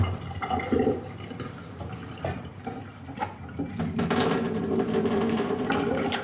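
Thin stream of water from a kitchen faucet pouring into a wine glass and splashing into a stainless steel sink, with a brief knock about a second in. From about four seconds in, with the glass standing under the stream, the pour takes on a steadier pitched ring as the glass fills.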